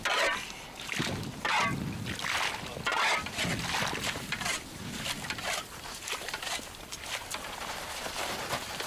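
Water splashing and sloshing: about five loud splashes roughly a second apart, then smaller, fainter splashes.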